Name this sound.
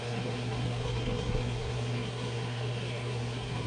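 oven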